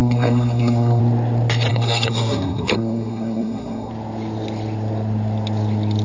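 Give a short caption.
A small boat's electric trolling motor humming steadily.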